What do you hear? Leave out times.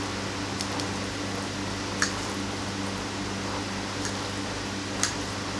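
Metal fork and spoon lifting and tossing noodles on a plate, with about four light clicks of the utensils against the plate.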